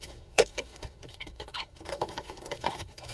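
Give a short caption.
Drywall being torn off wall studs by hand: irregular cracking, snapping and crumbling of the board, with heavier thumps now and then as pieces are pulled free and dropped.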